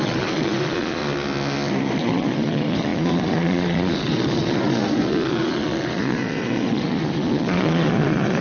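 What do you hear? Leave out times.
Small 150 cc racing kart engines running hard as karts lap the track. Their pitch rises and falls repeatedly as they accelerate out of corners, back off and pass by.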